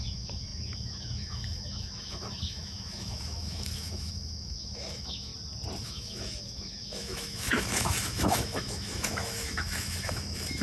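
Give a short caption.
Two puppies play-wrestling on grass: scuffling.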